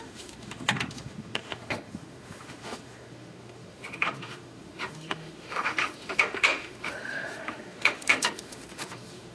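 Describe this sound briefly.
Hand tools working a steel control-arm bolt into its mount: irregular metal clicks and knocks.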